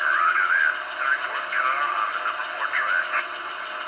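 Onboard sound system of an MTH HO-scale Union Pacific Veranda gas-turbine locomotive model playing its freight-yard radio chatter: a crackly, narrow two-way-radio voice over the steady idle sound of the turbine.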